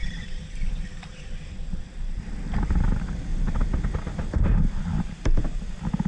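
Uneven low rumble of wind and handling noise on the microphone, with scattered knocks and clicks as a spinning rod and reel are worked while bringing in a fish.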